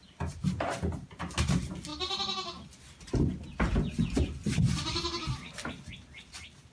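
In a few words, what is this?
goat kid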